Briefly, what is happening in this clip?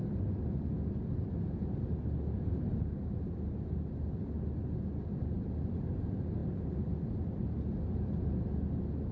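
Steady deep roar of an Airbus A321's engines and airflow, heard inside the cabin during the climb-out after takeoff.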